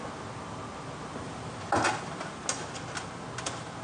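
A sharp click about two seconds in, then a lighter click and a few faint ticks: hands handling the wiring of an opened electric hotplate.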